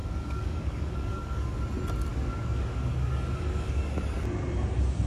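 Steady low background rumble with a faint, thin high whine over it that fades out about three and a half seconds in.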